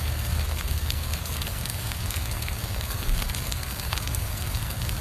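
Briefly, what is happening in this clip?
Steady rain falling on ferns and leaf litter: an even hiss full of separate drop ticks.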